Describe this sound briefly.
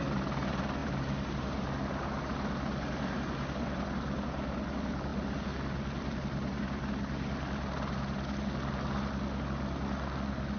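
Airbus H125 single-engine helicopter hovering, its turbine and rotor running steadily.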